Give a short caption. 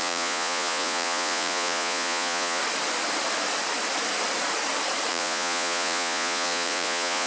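Mountain stream rushing over rocks in small white-water cascades: a steady, unbroken rush of water.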